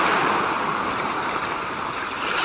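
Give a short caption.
Ocean surf: waves breaking and washing up the shore.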